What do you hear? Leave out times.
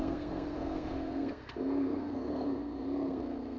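Romet Ogar 202 moped engine running under throttle while riding off-road.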